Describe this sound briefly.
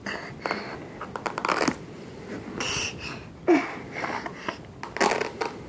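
Irregular rustling, scuffing and crinkling of a plush toy and its small fabric-and-rubber shoes being handled and pulled off.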